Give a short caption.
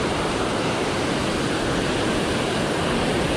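Ocean surf breaking and washing up the beach, with wind buffeting the microphone.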